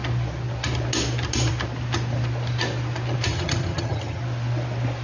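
Steel gearbox parts of a motorcycle engine clicking and tapping against each other and the aluminium crankcase as a pin is fitted by hand. About eight sharp, irregular clicks come in the first four seconds, then only faint handling noise, over a steady low hum.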